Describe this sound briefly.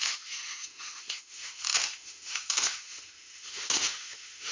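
Plastic bubble wrap crinkling and rustling as it is pulled open and handled, in irregular crackles.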